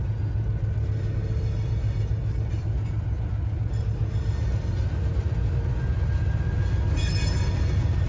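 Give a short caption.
Diesel-electric locomotive running steadily underway, heard from the cab, with a deep continuous engine rumble.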